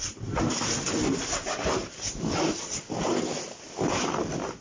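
Footsteps crunching on a snowy floor, about one step every two-thirds of a second.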